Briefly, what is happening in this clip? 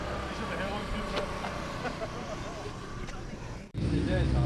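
Engine noise under faint voices.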